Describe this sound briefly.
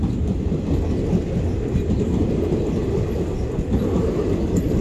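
Passenger coaches of an express train rolling past close by, wheels clattering over the rail joints.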